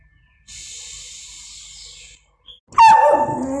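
A long 'shhh' shush, given as the way to hush a barking dog, then about three seconds in a small dog barks once, loudly.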